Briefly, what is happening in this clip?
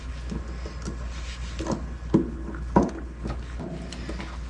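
Small hand tools clicking and scraping on the soft metal housing of a speedometer speed sensor as its crimped edge is pried up and the plastic connector is worked out. Irregular sharp metal clicks and clinks, some louder than others, over a steady low hum.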